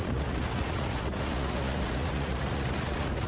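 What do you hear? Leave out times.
Heavy, steady wind buffeting on the microphone of a camera on a moving vehicle, with a low rumble underneath.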